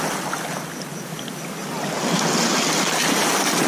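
Small sea waves washing onto a pebble beach, with wind on the microphone; the surf grows louder about halfway through.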